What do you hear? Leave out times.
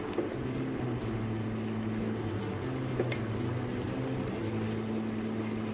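Butter, honey and balsamic glaze sizzling and bubbling steadily around salmon fillets in a nonstick frying pan.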